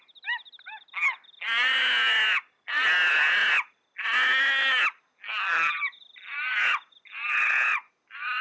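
Monkey calls: three short rising hoots, then a run of loud, drawn-out screeching calls, about one a second.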